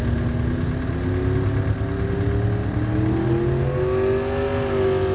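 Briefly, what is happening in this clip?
Pulling truck's engine running hard under load against a weight-transfer sled. Its pitch climbs steadily.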